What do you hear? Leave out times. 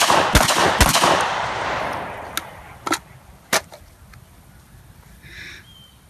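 Catamount Fury 12-gauge semi-automatic shotgun (a Saiga 12 clone) fired rapidly.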